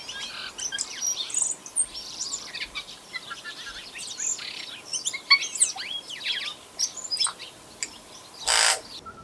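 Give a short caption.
Tui singing: a rapid, varied run of whistles, chirps and sliding notes.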